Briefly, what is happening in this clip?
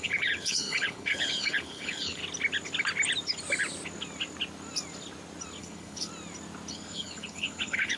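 A pair of masked water-tyrants calling.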